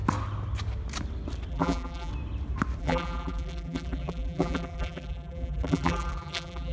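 Tennis rally: a ball struck back and forth with rackets and bouncing on a hard court. The loudest pops are the near player's strokes, about a quarter second, three seconds and six seconds in, with fainter hits and bounces from the far end between them.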